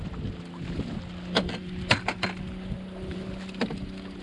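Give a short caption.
Electric trolling motor on a bass boat humming steadily, with wind buffeting the microphone and several sharp knocks on the boat.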